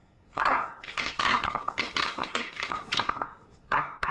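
Small plastic paint bottles set down one after another on a paper-covered surface: a quick run of light knocks and clatters, then two separate sharper knocks near the end.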